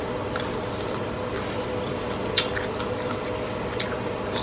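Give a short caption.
A person chewing a mouthful of food and raw cabbage leaf, with a few faint crunches scattered through, over a steady low hum.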